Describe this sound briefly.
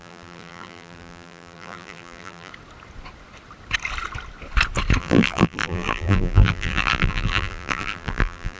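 Water sloshing and gurgling around a snorkeler's camera.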